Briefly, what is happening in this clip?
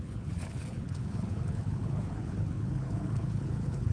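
Steady low rumble of wind buffeting the microphone, with a few faint clicks over it.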